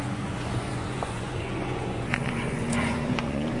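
Car engine idling with a steady low hum, with a few faint clicks over it.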